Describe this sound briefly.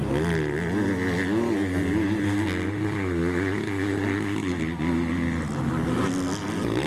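Motocross motorcycle engines revving, rising and falling in pitch again and again as the bikes accelerate out of corners and back off.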